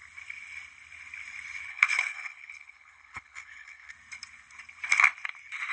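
Water sloshing and splashing around a kayak under a steady hiss, with two loud splashing hits about two seconds in and again about five seconds in, the second longer and ending abruptly.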